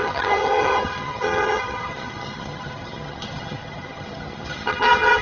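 Two-note car horn honking over city street traffic: a long honk of about a second, a short one right after, then a quick run of short toots near the end.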